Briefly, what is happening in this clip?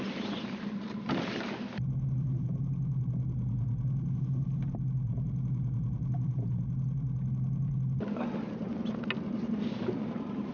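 Small outboard motor running steadily on the dinghy, a low hum under wind and water noise, with a few sharp knocks.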